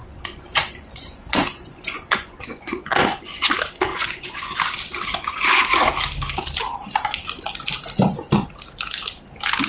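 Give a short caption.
Thin plastic packaging bags crinkling in spells as hands unwrap small plastic toy parts.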